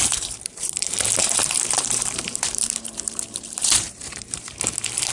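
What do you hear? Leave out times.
Crunchy bead-filled slime, clear slime packed with green and clear beads and pink foam beads, squeezed and stretched by hand. It gives off dense crackling and popping that swells and fades with each squeeze.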